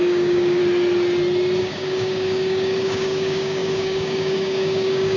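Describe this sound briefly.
Vacuum motor of a spray-extraction cleaning machine running steadily, its upholstery hand tool sucking across a mattress. It makes a constant whine that sags briefly in pitch a few times, over a hiss of rushing air.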